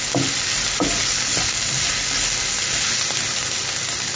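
Chopped onion and garlic sizzling steadily in olive oil in a nonstick frying pan as they are sautéed toward translucent. A wooden spatula stirs them, scraping the pan twice in the first second or so.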